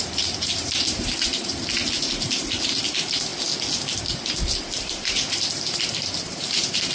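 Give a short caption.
Steady rain falling: a dense even hiss with many close raindrop ticks.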